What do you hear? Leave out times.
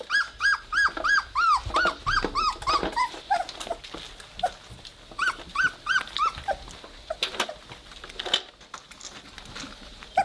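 Three-week-old Weimaraner puppies squeaking and whimpering.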